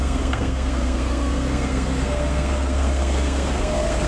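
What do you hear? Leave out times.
Volvo EC140BLC excavator's four-cylinder diesel engine running steadily.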